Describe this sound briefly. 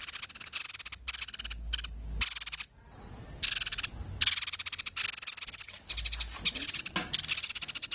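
Small caged songbirds singing and chattering almost without a break in fast, high-pitched trilling phrases, with short pauses between bursts.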